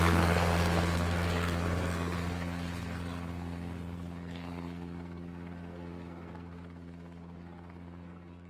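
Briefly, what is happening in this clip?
Mil Mi-24 helicopter flying in and past.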